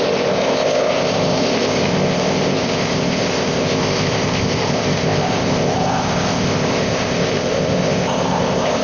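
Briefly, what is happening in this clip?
Super Formula SF23 race cars' Honda turbocharged two-litre four-cylinder engines running at low speed, their notes rising and falling with repeated throttle blips.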